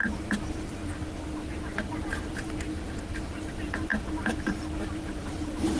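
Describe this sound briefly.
Chinese cleaver chopping dried shrimp on a wooden cutting board.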